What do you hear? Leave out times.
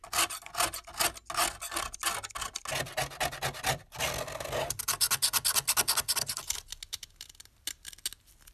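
Hand work on the metal toy.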